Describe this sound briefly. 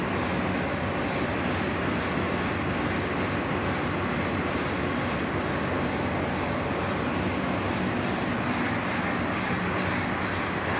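Loud, steady din of a ship's engine room: running machinery making a constant noise with a low hum beneath it.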